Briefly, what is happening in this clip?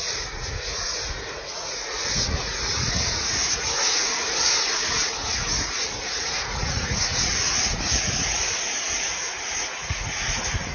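Oxy-fuel gas torch flame hissing steadily as it heats the bitumen coating tape being wrapped onto a steel pipe.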